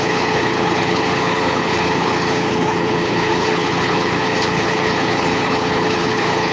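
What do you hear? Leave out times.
AGRIDON 14 hp wood chipper's engine running steadily at high speed while dry stalks are chipped.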